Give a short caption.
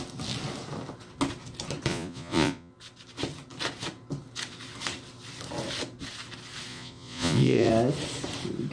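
Aviation tin snips working on a cardboard shipping box: irregular clicks, crunches and scraping as the blades snap and cut.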